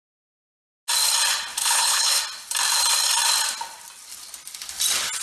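Chain hoist being hauled in three quick pulls of about a second each, its chain rattling through the ratchet as it lifts copper windings out of a stator housing, then fainter scraping. The sound begins abruptly about half a second in.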